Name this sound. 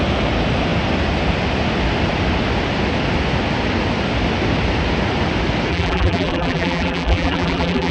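waterfall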